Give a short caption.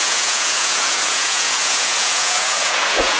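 Band sawmill blade cutting lengthwise through a log.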